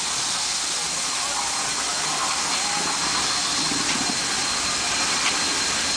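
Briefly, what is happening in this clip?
Southern Pacific 4449, a GS-4 4-8-4 steam locomotive, standing and venting steam with a steady, loud hiss, breathing like it is alive while waiting to move.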